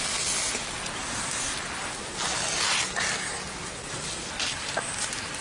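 A knife scraping along the charred skin of a whole grilled fish over embers, in a series of scraping strokes with a stronger one about two and a half seconds in, followed by a few light clicks.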